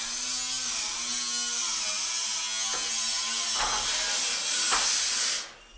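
Small handheld electric tool running with a steady buzzing whine, its pitch wavering slightly as it works, then cutting off suddenly about five and a half seconds in. A single loud, sharp knock follows near the end.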